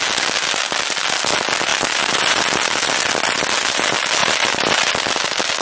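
Ground firework fountain spraying sparks: a steady hiss laced with dense, rapid, irregular crackling.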